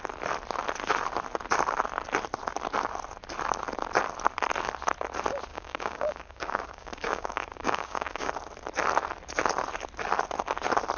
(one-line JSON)
{"title": "Cadzand, Nederlands - Walking on shells", "date": "2019-02-17 09:50:00", "description": "On the large Cadzand beach, walking on the shells during the low tide.", "latitude": "51.39", "longitude": "3.41", "timezone": "GMT+1"}